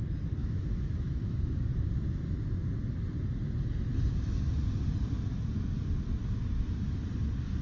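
Wind buffeting the microphone in a steady, loud low rumble, with the faint hiss of ocean surf beneath.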